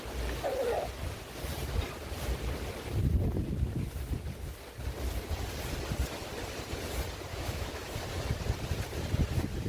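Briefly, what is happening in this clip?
Wind buffeting the microphone, a steady rumbling noise, with the faint scratch of a broom sweeping a floor coming and going through it.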